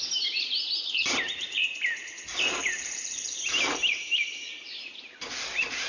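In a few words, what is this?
trowel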